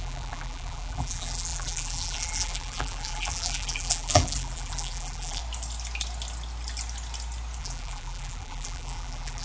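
Liquid from grated carrots dripping and trickling through a fine mesh strainer into a glass bowl, in many small irregular drips and splashes, with a single sharper knock about four seconds in, as the spatula scrapes the mix from the steel pot.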